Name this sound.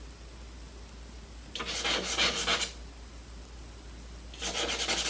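charcoal drawing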